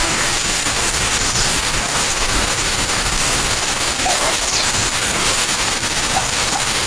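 Mini sprinklers on a garden-hose drip line spraying water, a steady hiss. A bird gives a short high chirp twice, about three seconds apart, and a few lower chirps come in the second half.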